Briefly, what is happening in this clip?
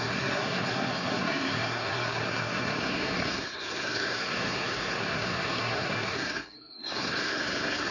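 Cordless power tool running steadily as it cuts into the wall along a marked outline, with a motor whine.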